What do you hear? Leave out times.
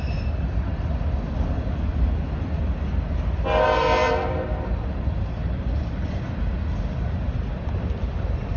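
Long CSX freight train of covered hopper cars rolling slowly past, a steady low rumble of wheels on rail.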